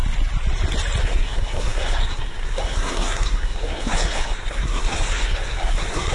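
Wind rumbling on the microphone over shallow water sloshing and lapping close by, with small irregular splashes.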